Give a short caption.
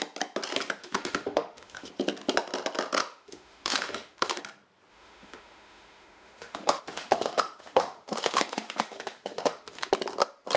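Hard plastic sport-stacking cups (Speed Stacks Black Pro Series 2) clacking as they are stacked up and down on a stacking mat.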